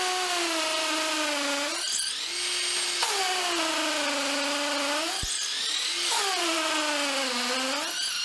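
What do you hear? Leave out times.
Makita DTP141 cordless 4-mode impact driver drilling an 8 mm hole into brick with a masonry bit.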